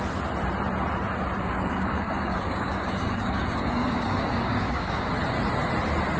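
London Underground train pulling out of the platform, a steady running noise as it gathers speed, dropping away abruptly near the end.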